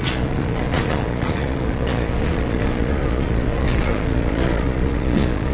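Busy buffet dining-hall ambience: a steady low hum with indistinct background voices and frequent short clinks and clatter of dishes and cutlery.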